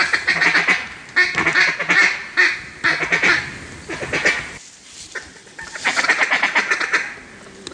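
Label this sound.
duck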